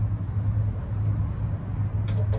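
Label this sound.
Allen key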